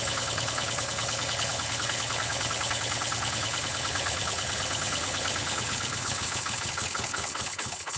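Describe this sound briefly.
Lombardini LDA 97 single-cylinder air-cooled diesel engine running steadily at constant speed.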